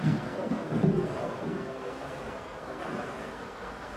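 A man's voice in a few short, indistinct calls over a steady outdoor background hiss; the loudest come in the first second or so.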